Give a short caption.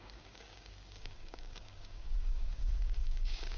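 Pork shoulder steaks and sausages sizzling on a charcoal kettle grill.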